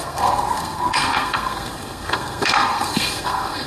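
Sharp metal clicks and clinks of a wrench with a long extension bar being worked onto the oil-pan drain plug, about half a dozen taps between one and three seconds in. The plug is overtightened and stuck fast.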